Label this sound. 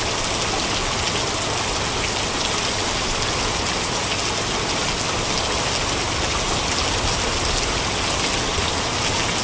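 rain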